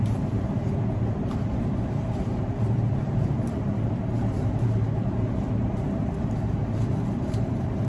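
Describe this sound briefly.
Steady low background rumble, with scattered faint ticks and rustles as flower stems and leaves are handled.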